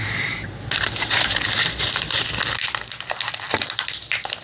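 Plastic toy packaging crinkling and crackling as it is handled and opened. The dense run of crackles starts about a second in.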